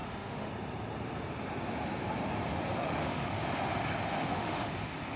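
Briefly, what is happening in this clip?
Jakarta–Bandung high-speed train passing below at speed.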